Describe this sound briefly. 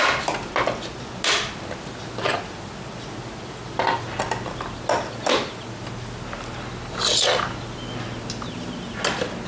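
Plastic LEGO DUPLO bricks clicking and clacking as they are pressed onto a stacked tower and handled, in irregular single clicks with a few sharper knocks.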